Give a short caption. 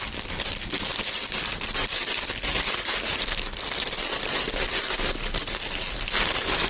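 Thin clear plastic bag crinkling and rustling continuously as hands handle it and work it open to free a folded T-shirt.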